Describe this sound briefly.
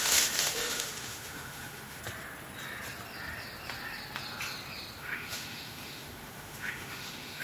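Crows cawing faintly over a quiet background.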